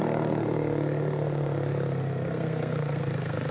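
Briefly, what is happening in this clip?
River water gurgling and rushing over a rock ledge.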